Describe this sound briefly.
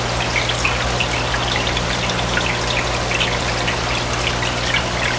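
Aquarium water trickling and splashing where the SunSun HW-603B canister filter's return flow breaks the surface, with many small droplet plinks over a steady low hum.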